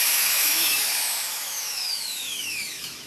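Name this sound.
power tool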